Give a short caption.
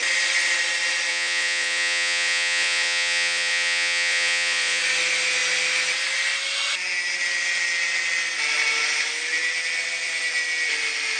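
Angle grinder with a cut-off disc cutting through 4 mm steel plate: a steady motor whine over the hiss of the disc grinding into the steel.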